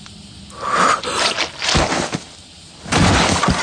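Sharp, breathy gasps from a shocked person, followed about three seconds in by a louder, fuller burst of noise lasting under a second.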